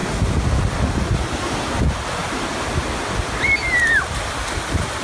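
Ocean surf breaking and washing up the beach, with wind buffeting the microphone in low rumbling gusts. About three and a half seconds in there is one short high cry that falls in pitch.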